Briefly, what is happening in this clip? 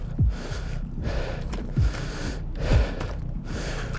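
A man breathing hard in gasps and puffs.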